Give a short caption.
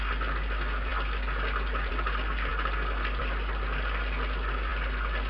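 Steady low electrical hum and hiss from a security camera's microphone.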